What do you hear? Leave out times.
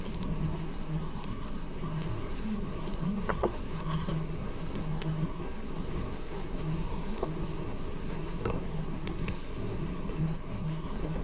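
Gym chalk blocks crumbling and crunching as hands squeeze and break them into powder: soft scattered crunches with a few sharper cracks.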